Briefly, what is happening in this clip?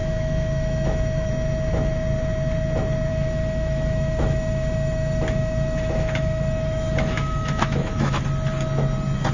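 Truck's diesel engine idling while it fills the trailer's air system.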